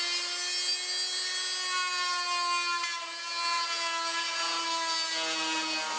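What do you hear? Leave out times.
Fein MultiMaster oscillating tool switched on, its motor whine rising quickly to a steady pitch as it cuts plexiglass.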